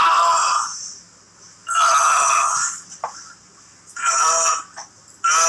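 A man's voice making drawn-out wordless groans, about four of them, each lasting around a second with short pauses between.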